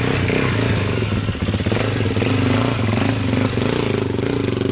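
Dirt bike engine running at low revs as it is ridden slowly over rough ground, its pitch wavering a little as the throttle is worked.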